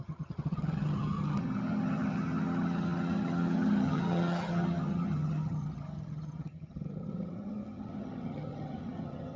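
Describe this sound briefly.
Small commuter motorcycle's engine pulling away in first gear, the revs rising and falling unevenly as a beginner eases out the clutch and works the throttle.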